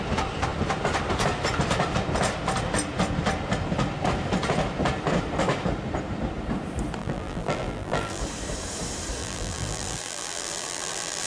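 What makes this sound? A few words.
diesel train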